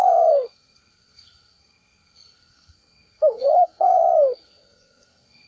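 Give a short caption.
Spotted dove cooing.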